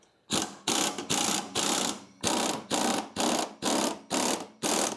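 Pneumatic air ratchet run in short bursts, about ten pulses at roughly two a second, backing off the spring compressor from the coil spring of a new magnetic-ride strut.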